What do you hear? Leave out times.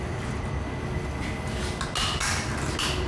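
Wire cutters snipping galvanized hexagonal chicken wire.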